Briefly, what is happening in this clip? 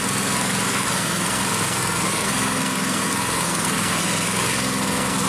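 Small engine of a portable cement mixer running steadily, turning the drum with a load of concrete mix.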